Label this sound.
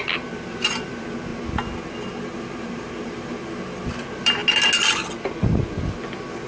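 hammer on anvil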